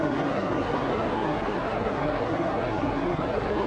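Steady background hiss with a faint hum and no distinct events.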